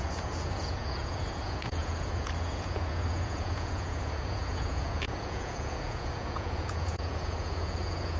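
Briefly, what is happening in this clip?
Insects chirring steadily in a high, even drone over a low steady hum.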